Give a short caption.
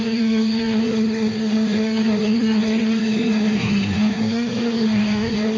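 RC quadcopter's electric motors and propellers buzzing, heard from the camera mounted on the craft: a loud, steady hum whose pitch dips and recovers a few times as the throttle changes.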